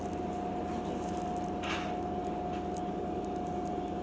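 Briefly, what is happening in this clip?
Cabin sound of a Heuliez GX 137L city bus.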